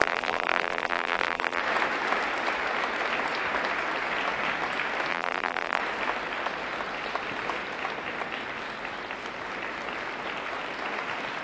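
Arena audience applauding steadily, the clapping slowly dying down.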